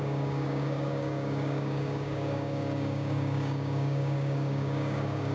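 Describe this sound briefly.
Tractor engine running steadily under load while pulling and driving a 12-foot Woods Turf Batwing rotary mower through grass. The engine note holds an even pitch throughout.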